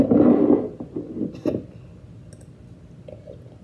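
A boy's short, breathy vocal outburst lasting about a second, like a heavy exhale, followed by a few light clicks and knocks as a drinking glass is picked up.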